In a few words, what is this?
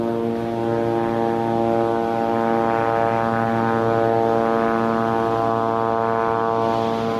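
drone hum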